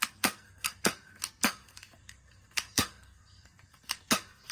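Nerf Pro Gelfire Ignitor spring-action gel blaster pistol being cocked and dry-fired with nothing loaded. Sharp plastic clicks come in quick pairs, about five pairs, with a pause in the middle.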